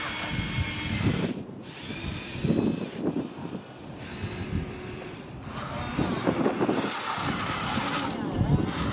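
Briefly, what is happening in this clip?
Small electric drive and bucket motors of a radio-controlled toy wheel loader whining through their gearboxes as it lifts its bucket, reverses and drives forward, starting and stopping in runs.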